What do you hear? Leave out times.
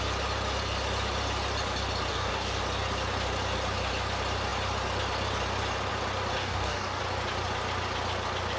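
A Farmall tractor's four-cylinder engine is hand-cranked from cold: a few short clanks and turns of the crank.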